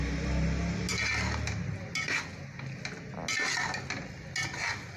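A metal spoon stirring thick cooked moong dal in a metal pot, several scraping strokes against the pot, starting about a second in.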